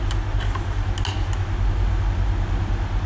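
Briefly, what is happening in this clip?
Computer mouse clicking: about a dozen single clicks at uneven intervals, some in quick pairs, over a steady low hum.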